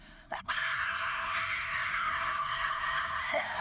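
A woman screaming: a sharp click just under a second in, then one long, high scream of about three seconds.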